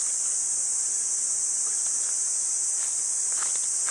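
Steady, loud, high-pitched insect chorus from the surrounding summer woods. Near the end come a few short scuffs on gravel.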